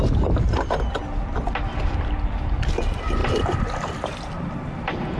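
Baitcasting reel being wound in: sharp clicks and a brief whirring from the reel, with light splashing at the water's surface. Wind buffets the microphone at the start.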